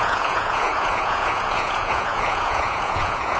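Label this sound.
audience applause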